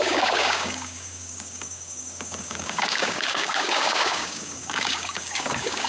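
Hooked largemouth bass splashing at the water's surface beside a kayak. It comes in bursts: during the first second, again from about three to four seconds in, and briefly just after five seconds.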